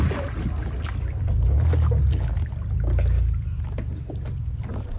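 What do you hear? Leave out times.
Water splashing and lapping around an Oru folding kayak.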